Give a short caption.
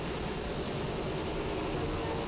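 Steady running noise inside a moving passenger vehicle: a low rumble under an even hiss, with people's chatter.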